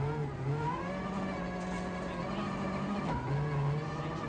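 Ford Focus RS WRC's turbocharged four-cylinder rally engine heard from inside the cabin, its revs repeatedly dipping and climbing as the driver lifts off and accelerates. The gearbox is stuck in sixth gear.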